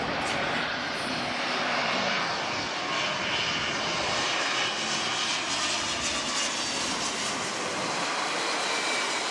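Boeing 777 airliner's jet engines passing low overhead on final approach, a loud steady rush with a faint whine that slides down in pitch as it goes by.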